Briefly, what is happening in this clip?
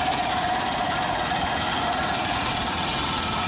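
Pneumatic impact wrench hammering loud and steady on the forcing screw of a C-clamp ball joint press. The press is pushing a worn ball joint out of its steering knuckle.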